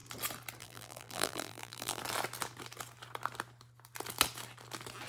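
Silvery wrapper of a Topps baseball card pack crinkling and tearing as it is pulled open by hand, a run of irregular crackles with a sharper rip about four seconds in. The pack is hard to open.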